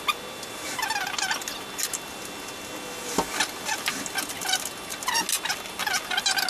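Loose saw chain of an electric chainsaw clinking and rattling in short bursts of rapid clicks as it is worked around the guide bar by hand. One sharp knock comes about halfway through.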